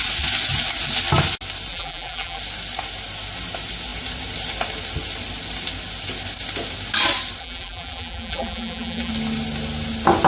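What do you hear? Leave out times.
Garlic and sliced onion frying in oil in a nonstick wok.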